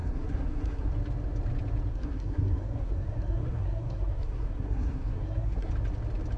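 Inside a moving vehicle on the freeway: a steady engine drone and road rumble, with a constant low hum.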